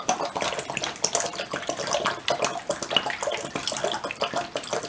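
Water pouring out of an upturned plastic bottle through the mesh over its mouth and splashing into a clear plastic tub, starting suddenly once the bottle is tilted and the surface-tension seal across the mesh breaks.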